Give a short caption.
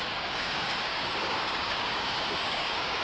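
Hailstorm: large hailstones and heavy rain pelting the ground and the porch roof in a loud, steady, dense patter.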